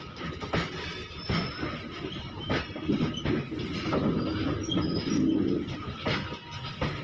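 Freight train of open wagons rolling past: a steady rumble of wheels on rail, broken by irregular sharp knocks as the wheels strike rail joints, with a thin squeal from the wheels.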